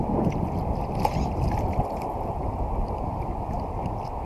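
Wind and choppy lake water heard from aboard a small model sailboat: a steady rushing of wind on the onboard microphone, with water splashing against the hull.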